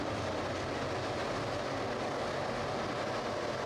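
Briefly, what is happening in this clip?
A pack of dirt late model race cars racing around a dirt oval. Their 602 crate V8 engines blend into one loud, steady drone.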